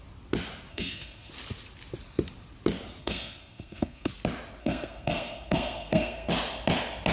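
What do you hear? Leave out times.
A blade chopping wood.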